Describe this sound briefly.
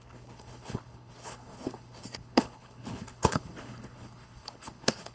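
A blade cutting through the packing tape and cardboard seam of a shipping box.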